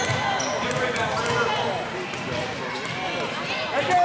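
Gym sound during a youth basketball game: many voices chattering and calling out, with a laugh at the start, and a basketball bouncing on the hardwood floor.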